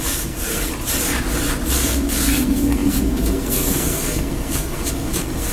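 Flat paintbrush scrubbing oil paint across a stretched canvas in repeated back-and-forth horizontal strokes: a faint, scratchy rasp.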